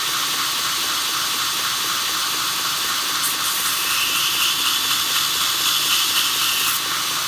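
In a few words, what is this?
belt sander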